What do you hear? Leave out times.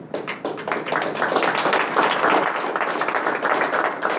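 Small audience applauding.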